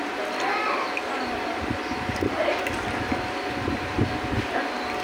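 Liquid trickling from a bottle into a small metal coffee pot sitting in water in a plastic bucket, with a few soft knocks from the pot and bottle.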